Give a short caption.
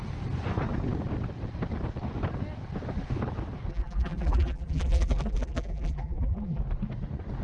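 Wind noise on a bike-mounted camera's microphone as a road bike rolls along, with tyre and road noise underneath.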